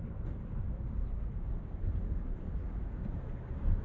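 Wind buffeting the microphone of a camera riding on a moving bicycle: an uneven low rumble, with a brief thump near the end.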